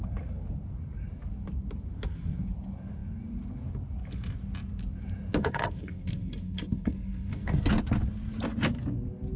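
Small boat's engine idling with a steady low hum, under scattered knocks and clatter that are loudest about five and a half and seven and a half seconds in.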